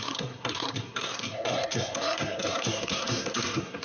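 Metal tools working a seized rear suspension bolt: a run of irregular, sharp metallic clicks and knocks. About a third of the way in, a ringing metal tone sounds briefly.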